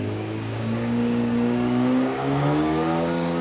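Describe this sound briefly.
Air-cooled VW 2332cc flat-four Baja engine with a stainless buggy exhaust being revved on a run stand.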